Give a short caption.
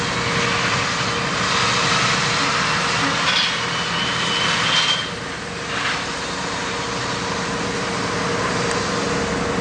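Peterbilt 389 semi truck with a loaded car-hauler trailer driving off, its diesel engine running steadily.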